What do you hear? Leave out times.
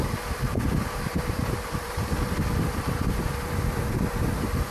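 Wind buffeting the microphone of a Honda Gold Wing trike moving at road speed, with a faint steady hum from the bike's flat-six engine underneath.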